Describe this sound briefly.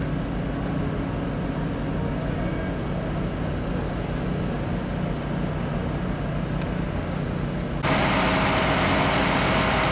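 Diesel engines of fire apparatus running at idle as the trucks move slowly past.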